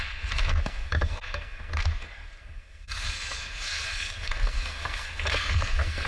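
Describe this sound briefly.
Ice hockey play heard up close from a skater's own microphone: skate blades scraping and carving the ice, with sharp clacks of sticks and puck, over a low rumble of wind and movement on the microphone.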